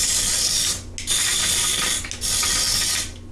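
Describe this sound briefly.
Small battery-powered gear motor of a remote-controlled toy larva whirring and clicking as it crawls.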